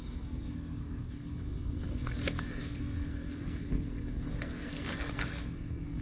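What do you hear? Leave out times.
Insects buzzing in a steady, even high chorus over a low rumble.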